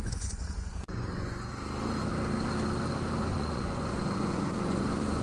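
ATV engine running steadily while riding along a trail, with a short break about half a second in, then a little louder and holding steady.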